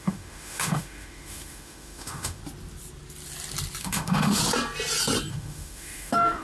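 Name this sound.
plastic film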